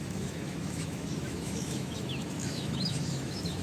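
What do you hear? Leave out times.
Open-air ambience: a steady low rumble.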